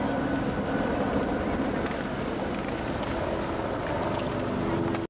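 Outdoor roller-hockey play: a steady rolling and rushing noise of inline skates on asphalt, with a few faint clicks of sticks on the ball. The sound cuts out for an instant near the end.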